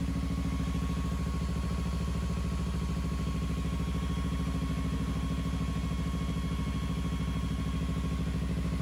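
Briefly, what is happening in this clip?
Kawasaki Z300's parallel-twin engine idling steadily while it warms up toward the temperature at which the radiator fan cuts in.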